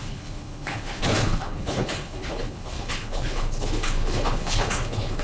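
A refrigerator door and things being handled inside it: one sharp knock about a second in, then scattered lighter clicks and knocks.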